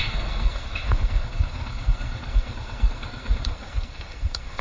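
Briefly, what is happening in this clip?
Motorcycle rolling slowly across a cable suspension bridge.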